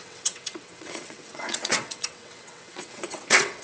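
A wrench loosening the small lock bolt that holds the cross pin in an open rear differential: a run of irregular metallic clicks and clinks, the loudest about three and a half seconds in.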